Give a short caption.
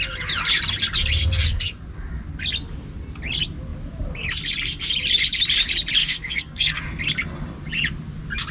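A flock of budgerigars chattering and chirping, with fast warbling that comes in dense bursts and dies down briefly in between.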